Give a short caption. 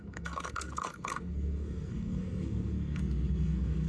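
Plastic toys and a plastic toy fishing rod knocking and clicking against each other and the tank, in scattered sharp knocks, some in quick clusters of two or three, over a low rumble that swells and fades.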